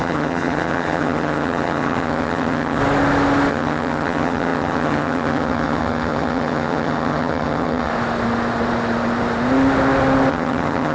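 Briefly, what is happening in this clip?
An RC model airplane's motor and propeller heard from the onboard camera, over wind rush.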